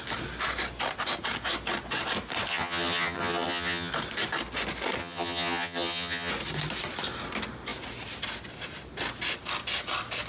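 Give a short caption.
Small red-handled scissors cutting through a paper sheet: faint, irregular snips in quick runs with short pauses between them.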